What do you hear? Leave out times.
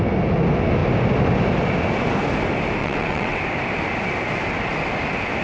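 Hokuriku Shinkansen E7/W7-series high-speed train passing through the station without stopping.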